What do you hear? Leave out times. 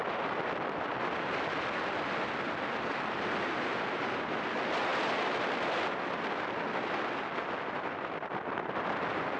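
Steady rush of wind buffeting the microphone on a moving land sailer, mixed with the rumble of its wheels rolling over the dry lake bed's cracked clay, swelling in several gusts.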